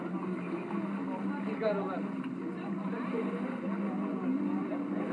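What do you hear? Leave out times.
A motorboat engine running steadily with a low hum, with indistinct voices talking over it.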